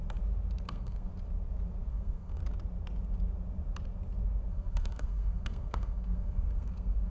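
Computer keyboard being typed on in short, irregular runs of key clicks, over a steady low hum.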